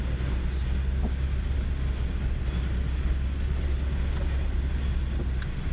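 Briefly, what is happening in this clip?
A car driving on a snow-covered road, heard from inside the cabin.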